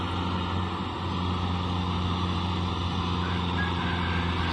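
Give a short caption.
Tractor diesel engine working a rotavator through a flooded rice paddy: a steady low drone whose pitch rises and falls as the load changes, growing gradually louder as the tractor comes closer.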